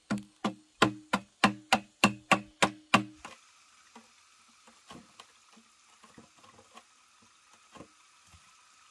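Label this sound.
knocking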